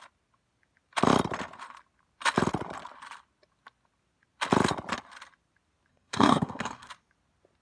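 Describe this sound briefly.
Old Remington two-stroke chainsaw being pull-started over and over.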